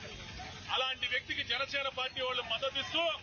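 A man speaking Telugu into reporters' microphones, with a steady haze of outdoor background noise.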